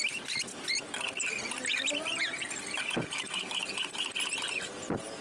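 Parakeets chirping and squeaking in short calls while water drips and patters around the cage after their bath, with two sharp knocks about two and a half and four and a half seconds in.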